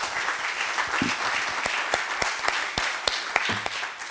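Audience applauding after a talk, a dense patter of many hands clapping that dies away near the end.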